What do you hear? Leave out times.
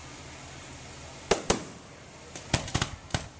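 Aerial fireworks shells bursting: about ten sharp bangs, several in quick pairs and clusters.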